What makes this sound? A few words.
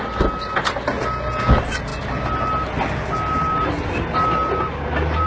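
reversing alarm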